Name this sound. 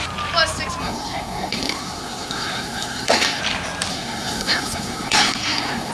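softball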